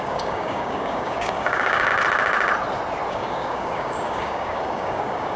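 Downy woodpecker drumming on a tree trunk: one rapid, even roll of strikes lasting about a second, near one and a half seconds in.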